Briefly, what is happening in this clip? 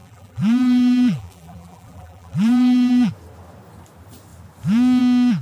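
Smartphone vibrating on a tabletop for an incoming call.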